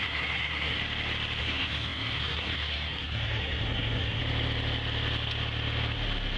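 Old Massey Ferguson tractor engine running steadily, driving a PTO-powered cordwood saw through its driveshaft. The engine's low note drops about six seconds in.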